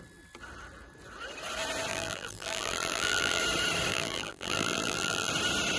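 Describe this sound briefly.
Small electric motors and gears of RC crawler trucks whining steadily in spells.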